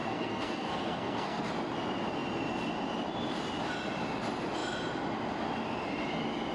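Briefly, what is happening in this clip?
R46 New York City subway train pulling out of the station.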